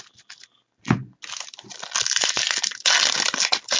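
Wrapper of a trading-card pack being torn open and crinkled: a low thump about a second in, then a few seconds of dense crackling and crinkling.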